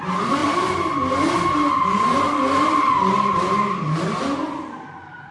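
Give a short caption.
Drift car doing donuts inside a workshop: its engine revs up and down again and again under throttle while the spinning rear tyres squeal continuously at a high pitch.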